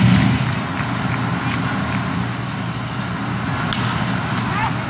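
Steady ballpark background sound during a baseball broadcast, with one sharp crack about three and a half seconds in: a bat hitting a pitch on the ground.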